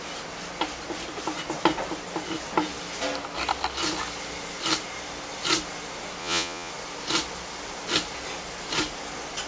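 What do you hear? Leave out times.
A kitchen knife cutting a pike conger fillet on a wooden cutting board, chopping across the fillet in the bone-cutting (honekiri) way that severs the eel's small bones.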